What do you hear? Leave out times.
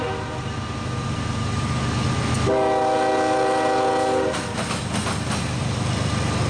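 Union Pacific freight locomotive's multi-tone air horn blowing a series of long blasts, ending long, long, short, long: the grade-crossing signal.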